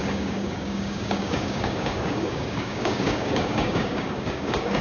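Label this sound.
diesel train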